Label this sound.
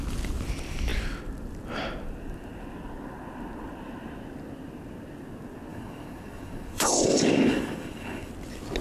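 rifle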